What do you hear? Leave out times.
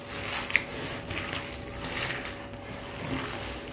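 Bare hands kneading and squeezing raw minced meat with spices and chopped coriander in a bowl: irregular wet squishing.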